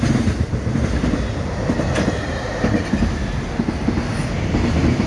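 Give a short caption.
EF210 electric locomotive and its long container freight train passing through a station without stopping: a heavy rumble with the clickety-clack of wheels over rail joints.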